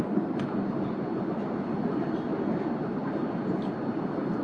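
Steady in-flight cabin noise of a Boeing 787-8: a continuous low rushing drone of airflow and engines, with a couple of faint clicks.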